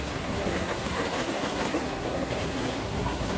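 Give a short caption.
Freight train's cars rolling past: a steady rumble of steel wheels on rail with a clickety-clack over the rail joints.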